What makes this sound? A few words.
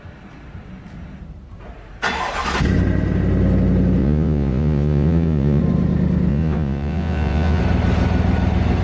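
truck engine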